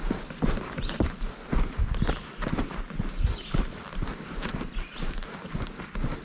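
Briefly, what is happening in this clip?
Footsteps of a hiker walking at a steady pace on a dirt forest trail: boots thudding and scuffing on the soil.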